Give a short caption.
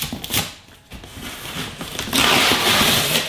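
Cardboard shipping box being opened by hand: several short bursts of scraping and rustling from tape and cardboard.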